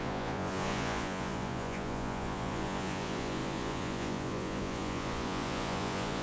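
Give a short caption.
Sea surf breaking and washing around the legs in the shallows, a steady rushing wash with a few louder surges.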